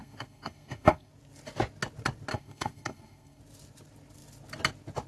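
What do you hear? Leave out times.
Block of cheese rubbed up and down the coarse side of a metal box grater standing in a ceramic bowl: quick rasping strokes in runs.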